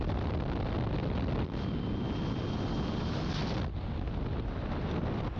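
Loud rushing wind buffeting the microphone at the open door of a skydiving jump plane in flight, with the aircraft running underneath. A faint high whistle sounds for a second or so midway.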